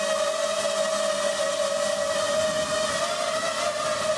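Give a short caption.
Small quadcopter drone's electric motors and propellers whirring in flight, a steady high-pitched whine that wavers slightly in pitch.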